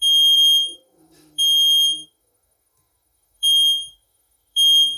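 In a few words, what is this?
alarm buzzer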